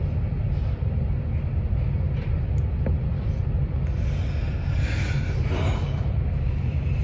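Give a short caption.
Steady low background rumble of room noise.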